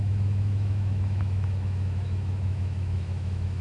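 A steady low hum, with two faint ticks about one and a half seconds in.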